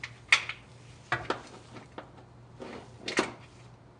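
A handful of sharp, irregularly spaced metal clicks and clinks from a socket on a long extension working a top bellhousing bolt of an E4OD transmission loose and drawing it out, the loudest about three and a half seconds in.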